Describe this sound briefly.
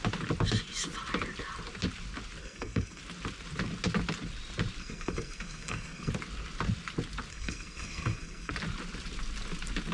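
Scattered raindrops tapping on a wooden hunting blind: irregular light ticks, a few louder ones, over a faint steady hiss.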